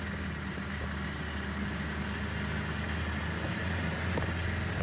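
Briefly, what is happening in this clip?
Engine of a small off-road vehicle running steadily under way.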